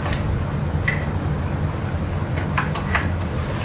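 Crickets chirping in a steady, evenly pulsing high trill, with a few light clicks from the hotel-room door handle and key-card lock.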